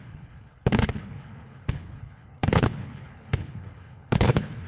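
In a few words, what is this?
fireworks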